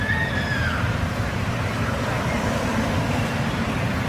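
Outdoor background noise: a steady low rumble. A single high, steady whistle is held through the first second and then drops away.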